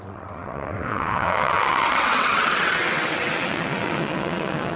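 Formation of Patrouille Suisse Northrop F-5E Tiger II jets flying past, their jet engine noise swelling to a peak about two seconds in and then easing off slowly.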